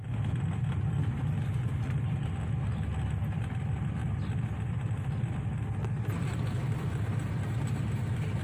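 Steady low engine drone and road noise of a vehicle being driven along a road, heard from on board.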